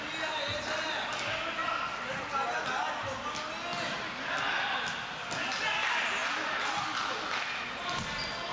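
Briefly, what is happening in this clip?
Volleyball rally in a large gym: players calling and shouting to each other over repeated sharp hits of the ball being passed, set and spiked.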